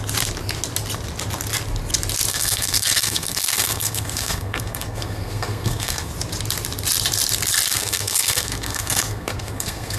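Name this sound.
card pack wrapper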